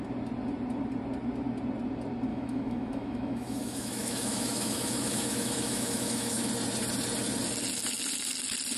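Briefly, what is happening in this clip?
A countertop oven runs with a steady hum, after a few clicks as its timer dial is turned.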